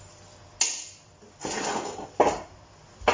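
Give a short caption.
Metal ladle knocking and scraping against stainless steel pots and a colander as cooked rice is scooped across.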